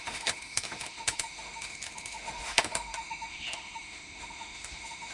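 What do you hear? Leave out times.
A steady high-pitched insect chorus, with many short, sharp knocks and clicks scattered through it.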